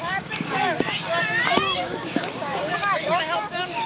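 Several people's voices talking and calling out over one another, with a few short knocks in the first half.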